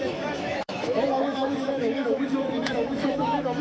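Crowd of spectators chattering, a steady babble of many voices. The sound drops out for an instant about half a second in.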